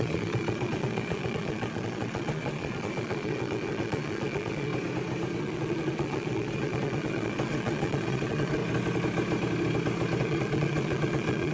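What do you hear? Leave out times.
Honda ATC 250R's two-stroke single-cylinder engine running steadily at idle.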